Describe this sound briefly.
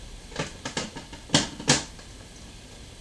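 Parts of a Legacy Titanus zord toy clicking and knocking as it is handled.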